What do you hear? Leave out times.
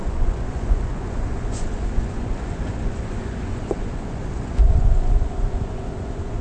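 Wind rumbling and buffeting on the microphone.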